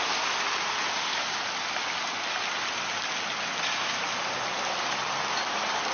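Traffic on a rain-soaked street: a steady hiss of car tyres on wet pavement, with a low engine hum underneath.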